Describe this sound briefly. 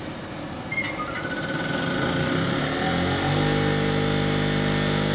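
Hartridge common-rail injector test bench starting up: a couple of sharp clicks.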